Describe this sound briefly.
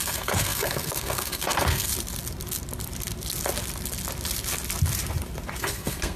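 A cat clawing, biting and kicking at a fabric plush kick toy.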